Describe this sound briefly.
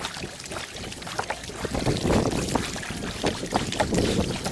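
Wind buffeting the microphone while a canoe is paddled, with splashes and knocks from the paddle and water against the hull.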